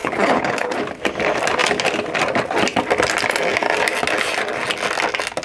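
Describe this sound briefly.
Thin cardboard and paper being torn and crumpled by hand, a dense crackling and ripping as a stuck compartment is pried open.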